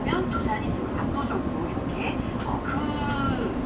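Inside a city bus standing at a red light, the engine idles with a steady low rumble. A voice with rising and falling pitch plays over it, most likely from the bus radio.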